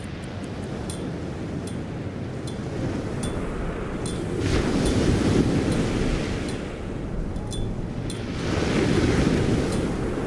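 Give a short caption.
Waves washing onto a shore.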